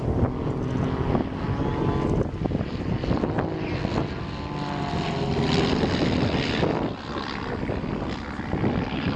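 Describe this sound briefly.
Two Van's RV-7 light aircraft flying aerobatics overhead, their piston engines and propellers droning steadily, the pitch rising and falling as they manoeuvre.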